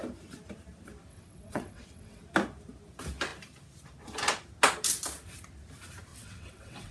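A handful of short rustles and light knocks as small cardboard gift boxes and their lids are handled, the loudest a little past halfway.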